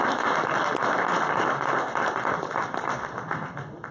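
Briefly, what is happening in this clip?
Audience applauding, a dense patter of claps with a few sharp nearby claps standing out.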